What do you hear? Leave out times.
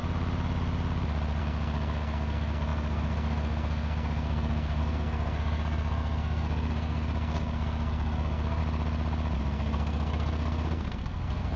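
2022 Harley-Davidson Low Rider S's Milwaukee-Eight 117 V-twin running under way at road speed, its exhaust note steady and loud. The engine pitch steps up or down a few times as speed and gear change.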